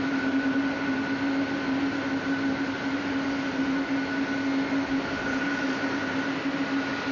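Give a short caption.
Steady jet aircraft engine noise: a constant drone with a low hum and a higher whine, holding level throughout.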